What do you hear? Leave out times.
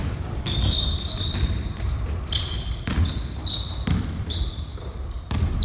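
Basketballs bouncing on a wooden gym floor, with repeated thuds and the short high squeaks of sneakers on the court.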